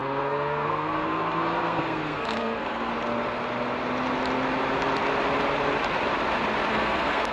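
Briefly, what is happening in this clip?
BMW 335i's N54 twin-turbo straight-six with a Remus exhaust, heard from inside the cabin, accelerating under load with its pitch climbing in several stages, over heavy road and wind noise.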